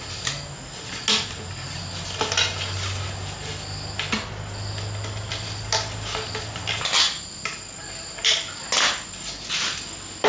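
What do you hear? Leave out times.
Scattered sharp knocks and clatters, irregularly spaced and some louder than others, over a steady high insect chirping.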